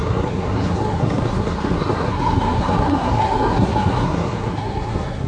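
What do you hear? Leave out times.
Honda 30 hp four-stroke outboard motor running steadily at trolling speed, its tone wavering slightly, with wind and water noise.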